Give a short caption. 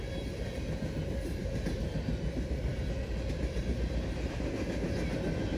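Freight cars of a long mixed manifest train, boxcars and tank cars, rolling past close by. Their steel wheels make a steady, loud rumble on the rail, with occasional clicks over it.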